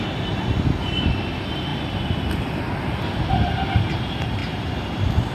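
Steady rumble of distant city traffic, with uneven low surges.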